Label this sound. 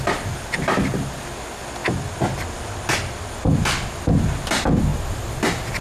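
circular saw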